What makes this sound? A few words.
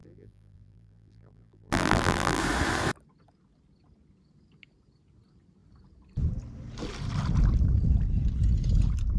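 boat water noise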